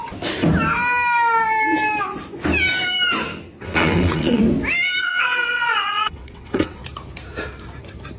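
Domestic cat meowing loudly: three long, drawn-out yowls that slide down in pitch, about half a second in, two and a half seconds in and four and a half seconds in.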